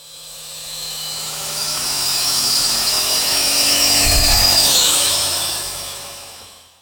Sound effects > Objects / House appliances
AERORadio-Blue Snowball Microphone, CU Helicopter, RC, Fly By Nicholas Judy TDC
An RC helicopter flying by.